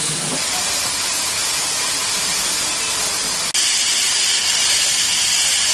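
Steam hissing from a standing Darjeeling Himalayan Railway steam locomotive as it leaks around the cylinders and blows from the drain cocks near the wheels. The hiss is steady, then changes abruptly about three seconds in to a brighter, stronger hiss.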